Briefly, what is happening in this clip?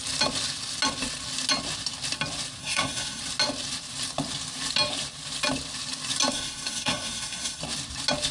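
Flour-coated dried chili pepper chips (gochu bugak) frying in oil in a preheated nonstick pan, stirred and tossed with two wooden spatulas.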